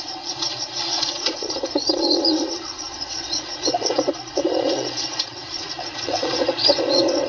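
Pigeons cooing: three rounds of low coos, each opening with a quick stutter and settling into a held coo. Faint high chirps of small birds sound in the background.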